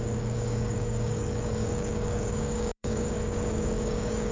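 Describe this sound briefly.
Steady high-pitched insect chorus, a continuous summer drone, over a faint steady low hum.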